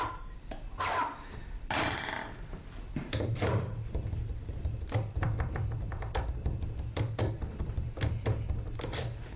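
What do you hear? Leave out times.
Key blank being worked in an Asec euro profile cylinder lock to make impression marks on it.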